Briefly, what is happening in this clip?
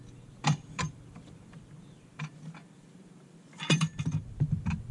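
Homemade steel pallet breaker levering a deck board off a wooden pallet.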